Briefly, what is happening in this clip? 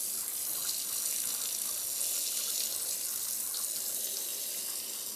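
Hot water running steadily from a handheld sprayer head into the wash tub of a portable twin-tub washing machine, splashing onto the wet clothes as the tub fills for the rinse.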